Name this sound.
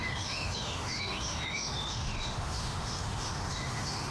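frying food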